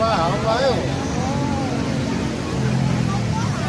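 Voices calling out across a football pitch in the first second, over a steady low rumble.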